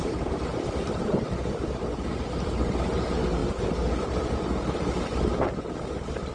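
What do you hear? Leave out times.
Pilot boat's engine running steadily under way, with water rushing along the hull and wind buffeting the microphone. A few short, sharp slaps of water against the hull stand out.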